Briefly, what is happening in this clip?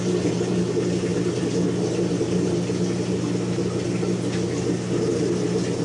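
Reef aquarium's circulation running: a steady pump hum under a constant wash of moving, bubbling water.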